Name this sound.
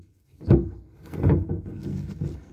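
sump pump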